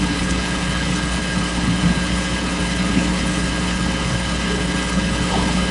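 Low, steady electrical mains hum with a faint hiss underneath: the background hum of the recording.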